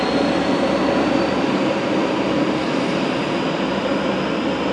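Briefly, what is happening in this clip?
High Speed Train's two Class 43 diesel power cars working hard as the train pulls away, a high whistle over the engine noise rising slowly in pitch while the whole sound slowly fades.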